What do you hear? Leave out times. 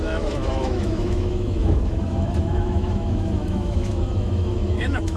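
Diesel engine of a Timberjack 608B feller buncher running steadily under working load, heard from inside its cab, with a deep rumble and a steady drone.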